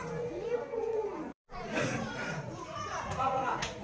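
A crowd of children chattering and calling out all at once, with adult voices mixed in. The sound cuts out completely for a moment about one and a half seconds in, then the chatter resumes.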